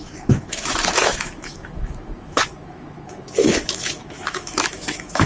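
Cardboard box and plastic wrap rustling and crinkling as non-stick pans are handled in their packaging, with a few short knocks.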